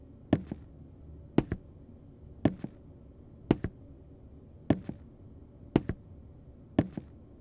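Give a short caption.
A slow, even run of paired thumps.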